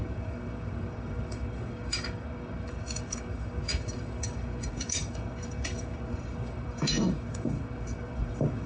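Light metallic clicks and clinks as a 3D printer's metal bed carrier plate and rail parts are handled, with a louder clunk about six and a half seconds in and a smaller one near the end.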